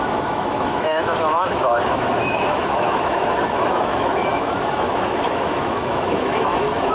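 Steady running noise of a vehicle moving along a woodland track, played back through a phone's speaker. A brief voice is heard about a second in.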